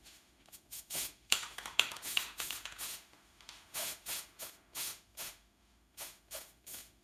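Aerosol spray-paint can fired in short, quick bursts, about two to three hisses a second with brief gaps between, to give a light speckled coat.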